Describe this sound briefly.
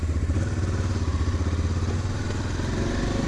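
Honda Transalp 600's V-twin engine heard from the bike as it rides.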